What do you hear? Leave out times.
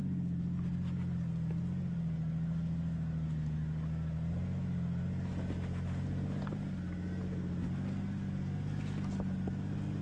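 Jeep Wrangler engine running at low, fairly steady revs.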